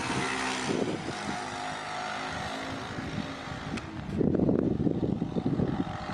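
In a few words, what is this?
motorcycle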